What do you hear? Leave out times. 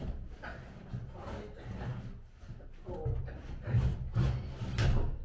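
A heavy marine diesel engine, not running, being shoved and levered along wooden planks: repeated wooden knocks and scrapes, with low voices among them.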